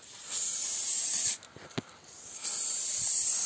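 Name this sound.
spray can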